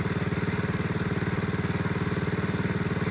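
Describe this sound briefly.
A small engine running steadily at an even speed, with no change in pitch or level.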